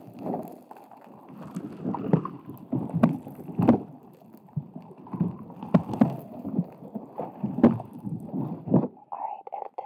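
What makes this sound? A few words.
nail scratching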